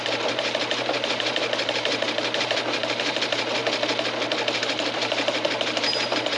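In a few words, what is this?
machine clicking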